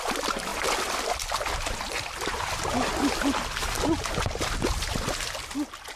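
Water splashing hard and repeatedly in a shallow stream as a wooden stick is struck and jabbed into it, dying down near the end.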